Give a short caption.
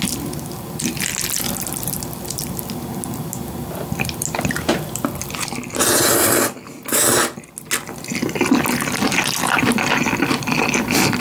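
Close-miked wet eating sounds: chewing and slurping of cold bibim ramen noodles with roast pork belly, many small wet clicks and smacks.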